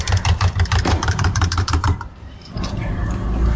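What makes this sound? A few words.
vehicle engine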